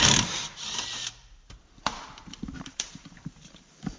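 Cordless impact wrench on a 12 mm underbody panel bolt: a short loud burst of hammering near the start breaks it loose, then a brief spell of the motor spinning and scattered light clicks.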